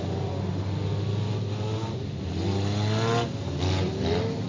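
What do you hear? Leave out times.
Several enduro race cars running laps together, their engines revving and passing with rising and falling pitch.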